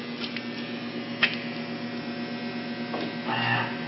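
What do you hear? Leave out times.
Steady electrical hum of a 2008 Clausing CNC lathe that is powered up with its spindle stopped.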